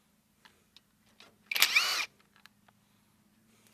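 Cordless 18 V drill with a socket, run in one short burst about two seconds in, its motor whine rising as it spins up and falling as it stops, backing out a small 10 mm bolt on an ARB dual air compressor. A few faint clicks around it.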